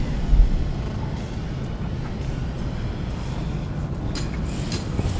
University of Colorado Boulder, Regent Drive, Boulder, CO, USA - Construct
February 2013